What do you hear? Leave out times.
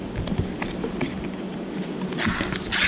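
Handling of a cardboard product box: scattered taps and knocks as the lid and flaps are opened.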